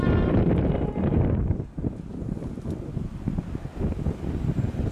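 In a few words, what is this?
train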